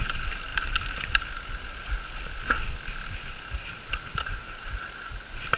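YT Capra mountain bike rolling downhill over a rocky dirt track: tyres rumbling and knocking over stones, with sharp clicks and rattles from the bike. A steady high buzz from the coasting rear freehub runs through it, fading in the middle and returning near the end.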